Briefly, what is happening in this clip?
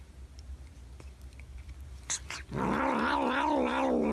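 Cat yowling.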